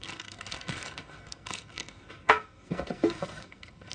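Thin plastic packaging bags crinkling and rustling as they are handled, with a sharp tap about two and a half seconds in.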